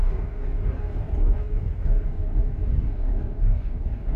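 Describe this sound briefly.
Steady low rumble of engine and tyre noise, heard from inside a moving road vehicle, with a faint steady hum throughout.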